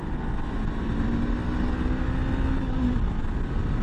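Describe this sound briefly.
Honda CB500F's parallel-twin engine under way.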